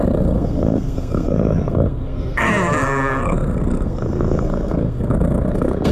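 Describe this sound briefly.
Brown tabby kitten purring steadily while being stroked.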